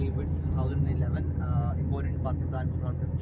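Steady low engine and road drone of a Toyota Vitz 1.0 hatchback driving at speed, heard from inside the cabin, with people talking over it.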